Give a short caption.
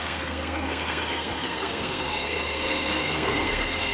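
A hand-held turning tool cutting a wooden vessel as it spins on a wood lathe, making a continuous scraping hiss over a steady low hum. The cutting noise drops out briefly a few times.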